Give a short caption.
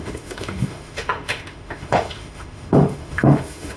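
Lid of a gallon metal can being tapped shut with a metal rod and the can handled on a workbench: a series of sharp metallic knocks, about five loud ones, with smaller clicks between.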